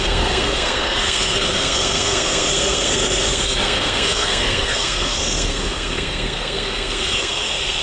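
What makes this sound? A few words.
wind noise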